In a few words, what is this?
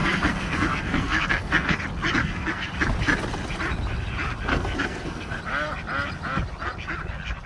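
duck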